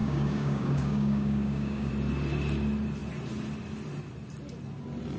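A steady, low, engine-like mechanical hum with a few held low tones, easing slightly about three and a half seconds in.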